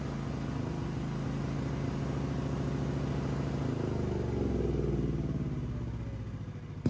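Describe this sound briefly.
Genmax GM9000iED inverter generator engine running with its speed changing.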